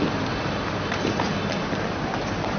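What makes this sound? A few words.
footsteps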